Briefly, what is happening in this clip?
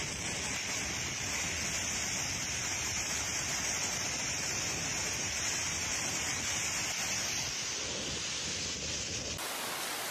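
Muddy flash-flood water rushing: a steady roar of noise with a heavy low rumble, like wind on the microphone.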